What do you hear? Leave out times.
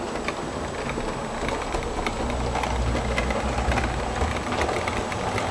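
Model steam locomotive running along the layout track, its small electric motor and gears whirring and its wheels clicking over rail joints and turnouts.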